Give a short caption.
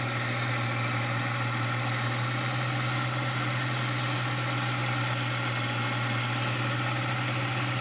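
Diesel engines of two International Harvester four-wheel-drive tractors running steadily under load while pulling chisel plows.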